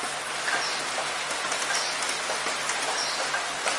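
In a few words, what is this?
rain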